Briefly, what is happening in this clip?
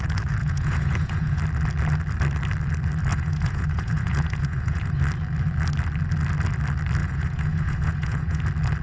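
Wind rushing over the microphone of a bike-mounted action camera while a road bike is ridden, a loud steady rumble, with tyre noise on the tarmac and occasional small ticks.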